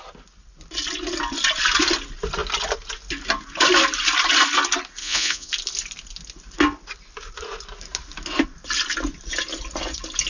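Water running and splashing in uneven surges, with a single sharp knock about seven seconds in.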